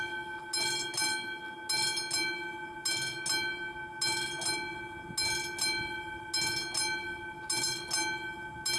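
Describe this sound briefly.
Classic mechanical bell of an AŽD 71 level-crossing signal struck over and over at a steady, even rhythm, each stroke ringing on: the crossing's warning that a train is approaching.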